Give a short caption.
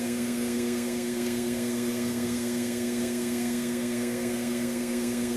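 West Bend stand mixer motor running steadily with a constant hum, its beaters churning thick banana bread batter in a stainless steel bowl.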